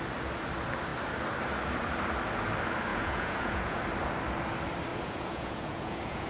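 Passenger coaches rolling slowly across a steel truss railroad bridge: a steady rush of wheel-on-rail noise that swells in the middle and eases toward the end, with a faint steady hum underneath.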